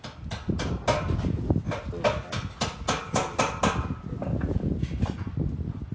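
Hammer strikes driving connecting pins into metal stage truss. A quick run of sharp metallic blows, about four a second, lasts from about half a second in until about three and a half seconds in, then fewer and lighter knocks follow, over a low rumble.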